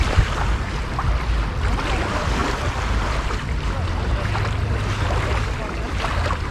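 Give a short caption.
Wind buffeting the microphone, a steady low rumble, over the wash of small waves along the shore.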